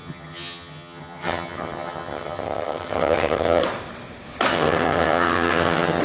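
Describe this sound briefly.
Skateboard on concrete.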